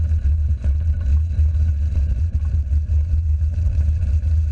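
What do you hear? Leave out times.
Mountain bike rolling along a gravel forest track: a steady, loud low rumble of wind and vibration on the handlebar camera, with irregular rattling from the knobby tyres and frame over the gravel.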